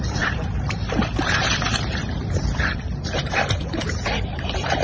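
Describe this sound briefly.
Water sloshing and lapping with small splashes as dogs paddle through a pond, a steady watery noise with scattered light clicks.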